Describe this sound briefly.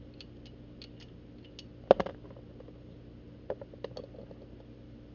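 Scattered light clicks and knocks of metal against an oil drain pan as a hand fishes the dropped oil drain bolt out of the hot oil.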